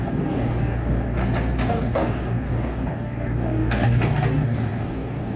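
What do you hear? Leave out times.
Doosan DX55 wheeled excavator's diesel engine running steadily under hydraulic load while it loads a small dump truck, with repeated thuds and clatter as soil and broken bricks drop from the bucket into the truck's steel bed.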